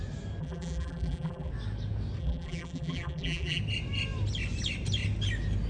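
Birds chirping and chattering in quick short calls that grow busier from about two and a half seconds in, over a steady low hum.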